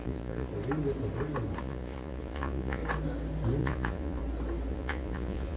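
Scattered light clicks and ticks of metal scooter parts and tools being handled during disassembly of the front suspension, over a steady low hum.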